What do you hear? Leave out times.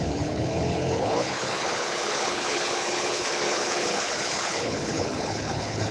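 Kawasaki Brute Force 750 ATV's V-twin engine running and revving, its pitch rising and falling.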